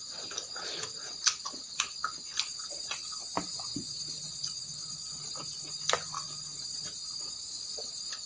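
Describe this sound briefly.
Eating by hand from a steel plate: scattered short clicks and crunches of chewing fiddlehead ferns and rice and fingers gathering food on the plate. Behind them runs a steady high-pitched trill of crickets.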